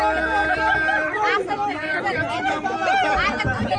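Several people talking and calling out over one another. One voice holds a long, drawn-out note for about the first second.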